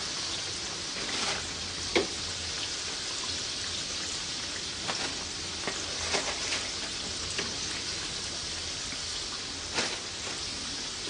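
Chicken wings deep-frying in hot oil in a pan: a steady sizzle with a few short, sharp pops and clicks now and then.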